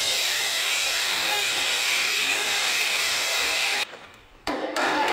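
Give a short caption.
Angle grinder with a flap disc grinding through a seized steel nut, its motor pitch sagging as the disc is pressed into the metal.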